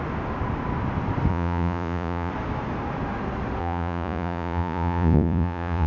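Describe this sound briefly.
Steady rumble of a diesel shunting locomotive running off into the distance, blended with city and railway noise.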